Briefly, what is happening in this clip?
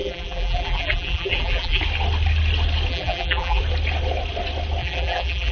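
Water trickling steadily into a small pond, with a low rumble underneath.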